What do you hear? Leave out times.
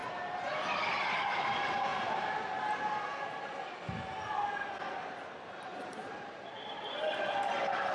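Shouted coaching and calls from coaches and spectators in a large arena hall, coming and going in bursts.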